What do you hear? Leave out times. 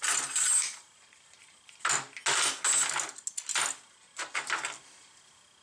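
Handling noises.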